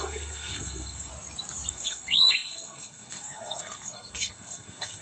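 Insects calling steadily at a high pitch, with a single quick bird chirp about two seconds in and a few faint clicks.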